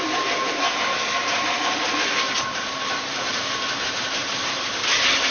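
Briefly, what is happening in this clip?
Large motor-driven grinding stone, a wheel of about 300 kg, spinning in its belt drive: a steady hiss with a faint constant whine and hum.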